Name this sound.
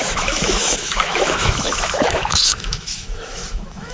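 fly line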